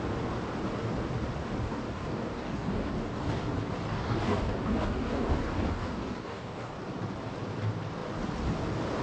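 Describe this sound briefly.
Sea surf washing against a rocky shore, a steady rushing wash, with wind on the microphone.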